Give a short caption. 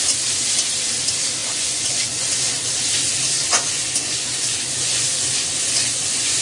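Sliced snake gourd frying in oil in a metal kadai, a steady sizzle, as a metal spatula stirs it with irregular scraping clicks against the pan.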